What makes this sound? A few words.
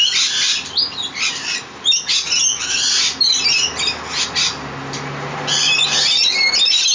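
lorikeet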